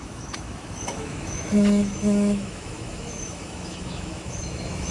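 Two short car-horn beeps, one right after the other, about two seconds in, over steady street background noise with small birds chirping again and again.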